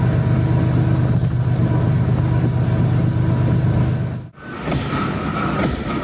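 A diesel-electric locomotive's engine running steadily with a deep hum, with wind rushing past as the freight train moves. About four and a half seconds in this gives way to the rumble of freight wagons' steel wheels rolling past on the rails, with a steady high squeal.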